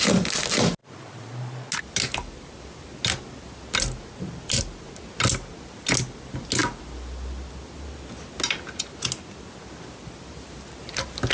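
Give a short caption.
Slime squished and kneaded by hand, crackling and popping with trapped air in rapid, repeated bursts.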